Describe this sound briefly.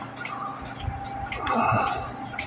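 A clock ticking faintly and steadily.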